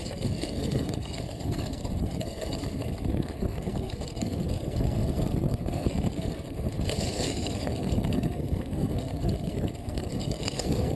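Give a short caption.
Mountain bike riding fast down a rocky trail: the tyres crunch over loose volcanic gravel and lava rock while the bike rattles and jolts continuously.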